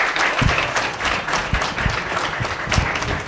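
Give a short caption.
A roomful of people applauding, many hands clapping at once.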